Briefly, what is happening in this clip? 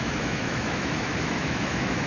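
Partly ice-covered waterfall rushing steadily into its plunge pool, an even, unbroken noise of falling water.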